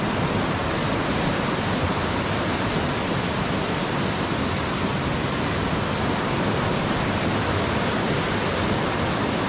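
Waterfall heard from close beside it: whitewater of a mountain creek pouring over steep rock slabs, a loud, steady rush.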